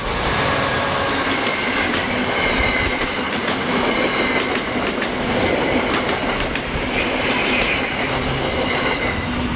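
Amtrak passenger train passing close by at speed: the diesel locomotive, then a rush of stainless-steel passenger cars, with wheels clicking sharply over rail joints through the middle.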